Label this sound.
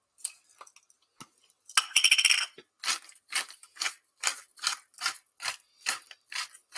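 pepper grinder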